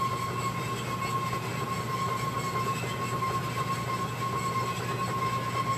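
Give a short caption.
Jet HBS-1018W horizontal bandsaw running, its 2 HP single-phase motor humming steadily under a constant high squeal from the blade, which runs without coolant and so squeaks.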